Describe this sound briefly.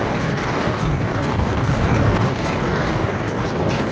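Motorcycle on the move: a steady rush of wind over the microphone with the engine running underneath.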